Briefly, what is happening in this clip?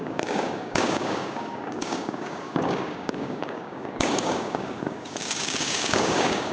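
Many fireworks and firecrackers going off at once: sharp bangs at irregular intervals over a continuous crackling of bursting aerial fireworks.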